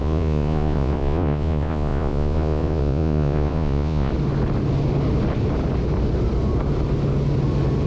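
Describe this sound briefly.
92-foot Viking sportfishing yacht running underway: a steady low engine drone under the rush of the wake, with wind buffeting the microphone.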